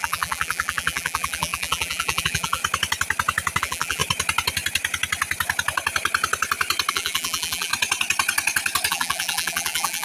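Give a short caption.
Small stationary engine with a heavy flywheel, running a tubewell pump at a steady speed with a rapid, even thumping beat, over the rush of water pouring from the outlet pipe into a concrete tank.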